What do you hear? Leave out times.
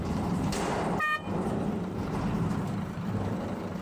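Diesel tipper truck with its body raised, unloading gravel: a steady hiss of gravel sliding off the tipped body.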